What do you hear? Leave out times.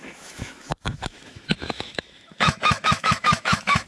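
Rustling of dry bamboo grass.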